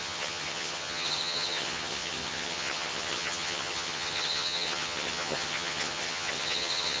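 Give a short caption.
Forest ambience.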